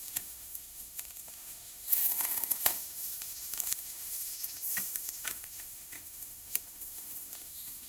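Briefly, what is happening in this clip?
Baby rabbits gnawing kernels off a corn cob, a steady run of small crunching clicks.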